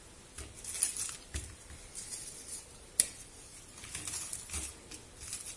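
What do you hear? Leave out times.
Dry biscuits being snapped into pieces by hand and pressed into a cling-film-lined glass bowl: faint, scattered snaps, crackles and rustles.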